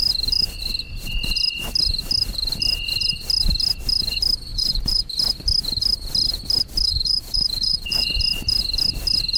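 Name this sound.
cricket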